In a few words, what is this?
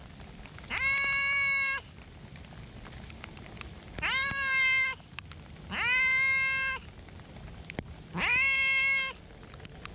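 cat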